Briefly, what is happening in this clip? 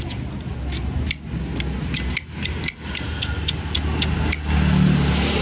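Small metallic clicks and clinks of a Zippo Slim lighter being handled as its insert is pushed back into the chrome case: a run of light clicks.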